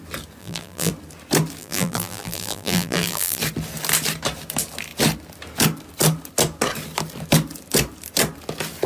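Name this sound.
slime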